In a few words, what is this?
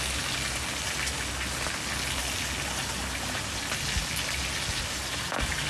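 mortar and pestle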